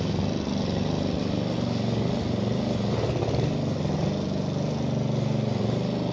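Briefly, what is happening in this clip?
Yard Force petrol lawn mower engine running steadily while the mower is pushed through long grass, cutting.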